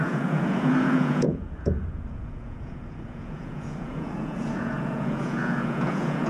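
Road traffic noise, a continuous rumble of passing vehicles. About one and a half seconds in, the hiss suddenly drops away and a deeper rumble comes up, then the noise slowly builds again.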